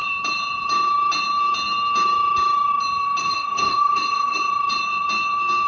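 Temple bell rung steadily, its clapper striking about twice a second over one clear, sustained ringing tone; the ringing stops near the end.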